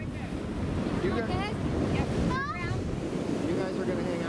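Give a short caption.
Wind buffeting the microphone over steady ocean surf.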